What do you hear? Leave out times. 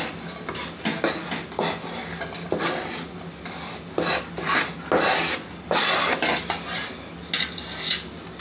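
Kitchen knife chopping onions on a plastic cutting board.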